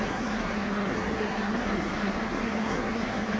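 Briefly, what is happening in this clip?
Rubber-tyred Sapporo subway train running at speed through its tunnel, heard from inside the car as a steady, unbroken rumble.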